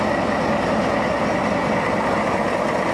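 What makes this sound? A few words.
diesel locomotive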